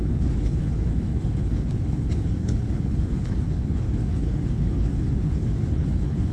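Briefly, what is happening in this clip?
Steady low roar inside a jet airliner's cabin during the takeoff roll, with the engines at takeoff thrust and the wheels rolling down the runway.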